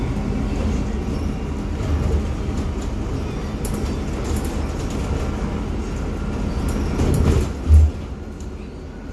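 Bustech ZDI city bus on the move, heard inside the cabin: a steady low engine and road rumble, with a single loud low thump about seven and a half seconds in.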